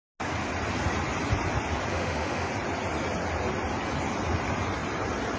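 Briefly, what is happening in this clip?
Muddy floodwater rushing in a loud, steady torrent.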